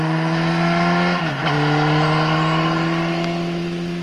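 Motorcycle engine accelerating away, its pitch climbing steadily, dropping at an upshift about one and a half seconds in, then climbing again as it fades.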